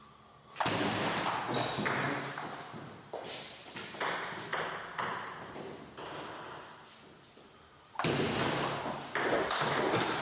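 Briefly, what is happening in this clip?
Table tennis rallies: the ball clicking back and forth off the bats and the table in quick succession, in two or three runs separated by short lulls.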